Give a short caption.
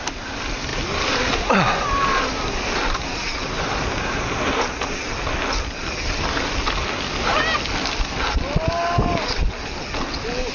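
Mountain bikes ridden fast over a dirt track: tyre rumble under heavy wind noise on the rider-mounted camera's microphone, with several short shouts from the riders scattered through it.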